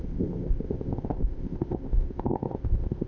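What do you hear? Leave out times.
Stomach and intestines gurgling and rumbling, heard through a stethoscope held to the belly: digestion sounds a few hours after a meal with wine. The gurgles come and go without pause.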